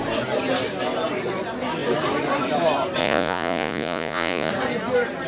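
Background chatter: several people talking at once in a room, with no words clear.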